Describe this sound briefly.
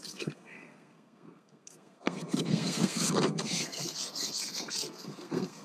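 A fishing pole being handled: a few light clicks.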